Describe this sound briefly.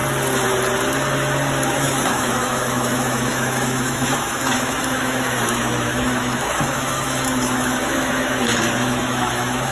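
Upright bagless vacuum cleaner running steadily, its motor hum dipping and rising slightly as the head is pushed back and forth. Sand and grit crackle as they are sucked up off the rug.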